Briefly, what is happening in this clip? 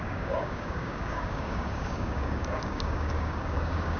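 Roadside traffic noise.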